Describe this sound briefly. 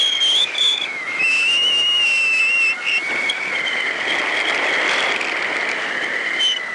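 Wind rushing over a camera on a hang glider in flight.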